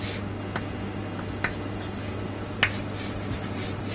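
Pen writing on a surface: short scratchy strokes with a few sharp clicks, over a steady low electrical hum.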